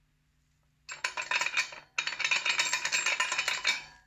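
Rapid, dense clattering and clinking in two loud runs, the first starting about a second in, a short break, then a longer run that stops just before the end.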